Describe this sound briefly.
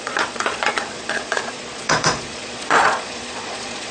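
Metal spoon scraping and knocking inside an open tin can as canned chicken is scooped out into a pan. There are a few small scrapes.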